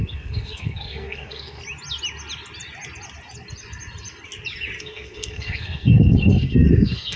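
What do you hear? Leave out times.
Small birds chirping and twittering in a busy, continuous outdoor chorus.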